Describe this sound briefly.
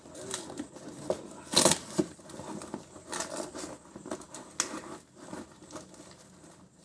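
A cardboard parcel sealed with packing tape being torn open by hand: a series of sharp rips of tape and cardboard with crinkling of packaging between them.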